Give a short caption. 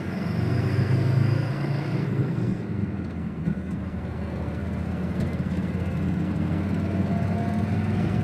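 Engine and road noise of a moving road vehicle heard from inside the cabin: a steady low rumble that swells and eases.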